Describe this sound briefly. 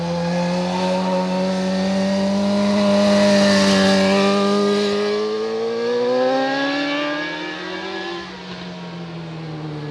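Motorcycle engine pulling hard under acceleration.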